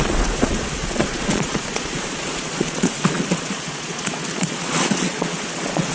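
A rucksack being packed and strapped up close to the microphone: a steady rustle of nylon fabric with scattered sharp clicks and knocks from straps and buckles, and a louder knock near the end.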